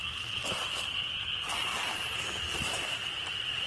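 Insects chirring: one steady high-pitched drone that holds unbroken, with a few faint rustles in among it.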